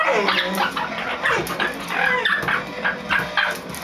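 A bull terrier and a green parrot squabbling: a fast run of short squawks and calls, the dog's sounds mixed in with the parrot's, with no pause.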